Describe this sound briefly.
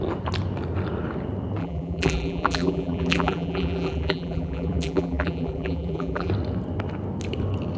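A person chewing and crunching batter-fried chicken and chow mein noodles.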